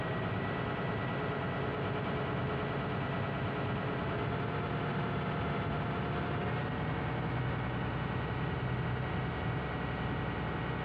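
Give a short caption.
Boat engine running steadily, heard from on board.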